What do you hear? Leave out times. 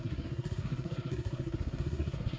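KTM Duke 200's single-cylinder four-stroke engine running under way. The engine note is steady.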